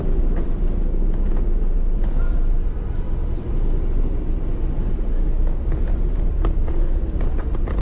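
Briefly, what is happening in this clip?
Car engine and tyre noise heard from inside the cabin while driving uphill: a steady low rumble.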